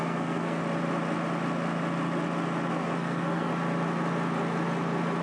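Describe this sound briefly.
Pressure washer engine running at a steady drone, with the hiss of water spraying from a surface cleaner onto concrete.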